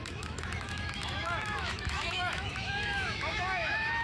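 Several high voices of players and spectators shouting and calling out over one another on a soccer field, getting louder toward the end, with a few sharp clicks near the start and a steady low rumble underneath.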